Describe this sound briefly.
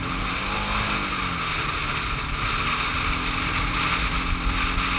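Quad ATV engine running under way on a gravel trail, its pitch holding steady and dipping briefly a few times as the throttle is eased or a gear is changed.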